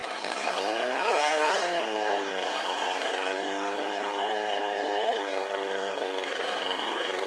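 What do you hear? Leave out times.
Portable fire pump's engine running hard as it pumps water through the attack hoses to the nozzles at the targets.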